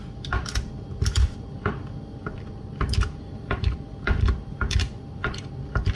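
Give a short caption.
A metal fork pricking holes in the tops of unbaked meat pies on a baking tray.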